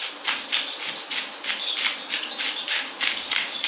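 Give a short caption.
Fish being scaled with a knife.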